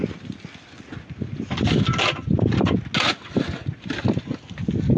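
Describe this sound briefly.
Metal shovel striking and scraping into dry, stony ground and flinging gravelly dirt, in several irregular strokes.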